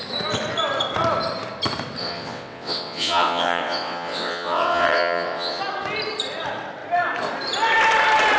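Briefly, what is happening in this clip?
Basketball game in a gym: a basketball bouncing on the hardwood court and sneakers on the floor, amid shouting voices of players, coaches and spectators that echo in the hall.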